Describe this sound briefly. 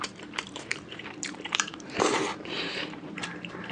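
Close-miked eating of fish curry with rice: rapid wet chewing and lip-smacking clicks, with a few louder crunchy bites.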